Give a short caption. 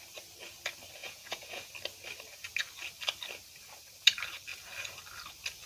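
Close-up eating sounds: chewing, biting and crunching of mouthfuls of rice and fish paste eaten by hand, with many small wet clicks.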